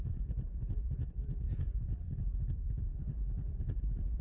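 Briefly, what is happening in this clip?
Building-brick model train running along its plastic track, heard from a camera riding on it: a steady low rumble of wheels and motor with frequent light clicks.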